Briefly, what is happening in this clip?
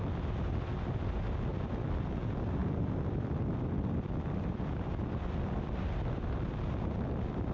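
Steady, loud rush of airflow over the microphone of a wing-mounted camera on a weight-shift microlight trike in cruising flight, with the drone of its pusher engine and propeller under it.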